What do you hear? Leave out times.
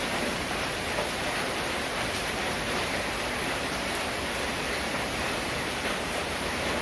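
Steady rain falling on a corrugated zinc roof: an even, unbroken hiss of drops with no thunder or single strikes standing out.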